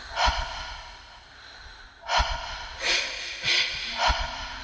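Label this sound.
breathing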